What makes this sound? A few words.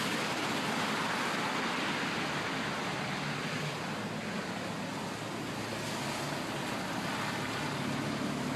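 car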